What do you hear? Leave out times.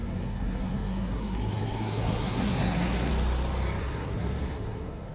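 Cars driving past close by: a low engine rumble throughout.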